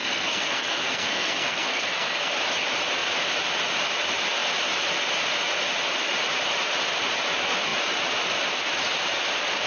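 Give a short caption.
Heavy rain pouring down, a loud, steady, dense hiss with a few faint ticks of drops striking close by.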